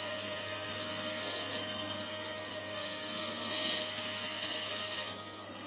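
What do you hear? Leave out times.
Metal lathe cutting stainless steel with a tool inside the bore of the spinning part: a steady, high-pitched squeal from the cut over the low hum of the running lathe.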